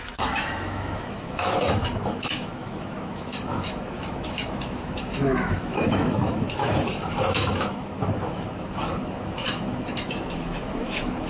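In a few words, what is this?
hand tools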